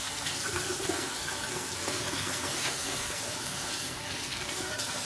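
Plastic produce bag of kale and spinach crinkling and rustling as handfuls of greens are pulled out, a steady hiss with faint crackles.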